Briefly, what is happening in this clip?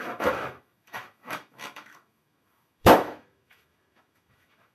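A large latex balloon rubbing and squeaking a few times under a bare foot's weight.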